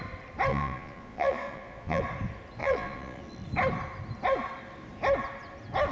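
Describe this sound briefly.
Karelian bear dog bay-barking at wild boar.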